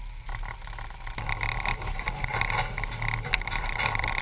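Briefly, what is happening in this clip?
Jeep Scrambler running as it crawls slowly over rock, heard through a camera mounted on its hood, with rattling and bumping.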